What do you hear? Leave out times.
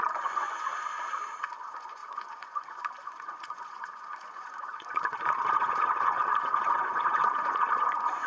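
A scuba diver's breathing heard underwater.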